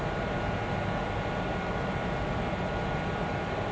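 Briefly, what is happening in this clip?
Steady hum and hiss of a stationary electric train's onboard equipment running, with a few faint steady high tones over it.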